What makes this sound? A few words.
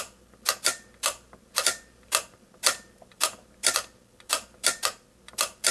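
ticking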